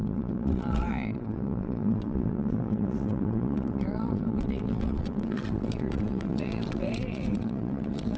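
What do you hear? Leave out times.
Car cabin noise: a steady hum of engine and road under way, with a person's voice talking on and off over it.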